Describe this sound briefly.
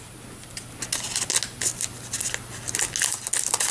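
Foil trading-card booster-pack wrapper crinkling as it is handled and torn open.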